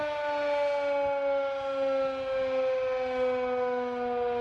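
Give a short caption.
Federal Signal Model 5 outdoor warning siren sounding for a routine test.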